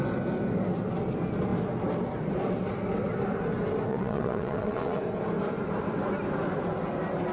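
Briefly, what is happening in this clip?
Fighter jet flying past.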